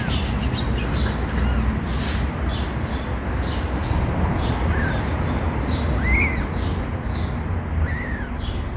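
Tiny newborn kitten mewing: about five short, thin, high mews that rise and fall in pitch, a second or two apart, over a steady low rumble.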